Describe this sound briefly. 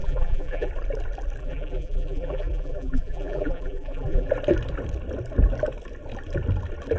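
Muffled water sloshing and bubbling around a submerged camera, with scattered sharp knocks and clicks.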